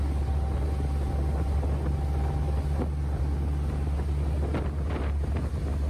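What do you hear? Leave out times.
Fishing boat's engine running steadily under way, a loud low drone, with wind buffeting the microphone.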